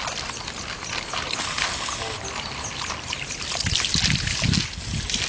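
Water and young fish pouring out of a plastic bag into a shallow pond, trickling and splashing, growing louder about four seconds in as the bag empties.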